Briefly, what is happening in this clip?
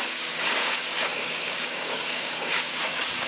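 Harbor Freight Portland 1750 PSI electric pressure washer spraying a wide fan of water at close range onto a plastic propane-tank cover: a loud, steady hiss of spray with a constant hum of the motor and pump underneath.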